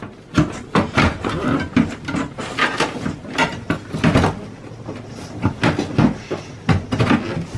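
Irregular clicks and knocks of a desktop power supply unit being slid back into its bay in a steel PC case, with the case being handled.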